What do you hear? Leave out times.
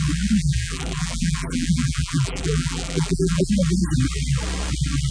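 Steady electrical mains hum with a woman's faint, muffled talking over it.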